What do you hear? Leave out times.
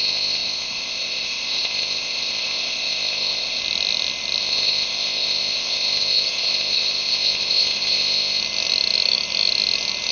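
Seagate ST9144A 2.5-inch hard drive (1992, three platters) running the hdmotion seek test: steady spindle whine under the rapid chatter of the heads seeking across the platters, rising and falling in a regular sweeping pattern.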